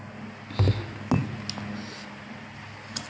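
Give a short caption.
Eating and handling sounds: scattered sharp clicks and crunches as pieces of Indramayu mango dressed in petis sauce are picked from a stone mortar, bitten and chewed.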